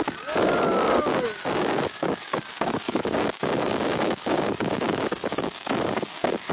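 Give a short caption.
Ground fountain firework spraying sparks with loud, rapid, continuous crackling.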